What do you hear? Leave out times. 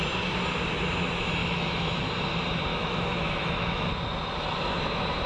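Airbus A320-family airliner's twin jet engines running at taxi power.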